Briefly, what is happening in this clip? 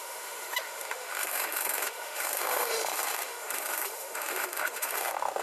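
Hand plane scraping along a narrow wooden strip in short, uneven strokes, with scattered light clicks and knocks of the tool against the wood and bench.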